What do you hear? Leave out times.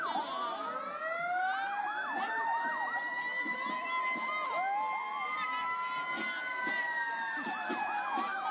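Several emergency-vehicle sirens wailing at once, loud. Their pitches sweep slowly up and down and overlap, with quicker warbling passages, and they start suddenly.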